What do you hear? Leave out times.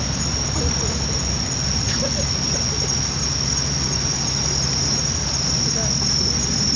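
Steady high trilling of insects in the grass, likely crickets, unbroken throughout, over a low steady rumble of sea breeze and distant surf.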